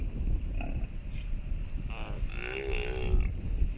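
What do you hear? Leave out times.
Steller sea lions calling: several short growls.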